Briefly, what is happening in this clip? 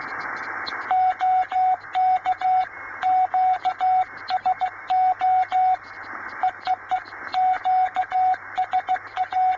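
Morse code (CW) received on a shortwave amateur radio transceiver tuned to 21.009 MHz: a clear keyed tone sends dots and dashes over steady band hiss.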